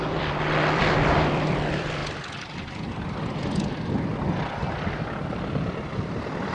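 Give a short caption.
Single-engine piston propeller aircraft flying past at an air display.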